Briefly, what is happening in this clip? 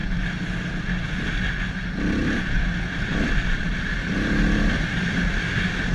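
KTM enduro motorcycle's single-cylinder four-stroke engine, running while riding a gravel track.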